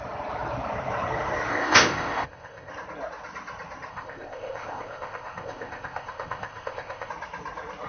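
Busy street ambience: people talking in the background and car traffic. There is a sharp knock a little over one and a half seconds in, and the noise drops suddenly just before two and a half seconds in.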